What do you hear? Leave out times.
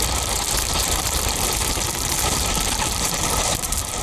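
Wind rushing over the microphone and tyre noise of a bicycle rolling along a paved path.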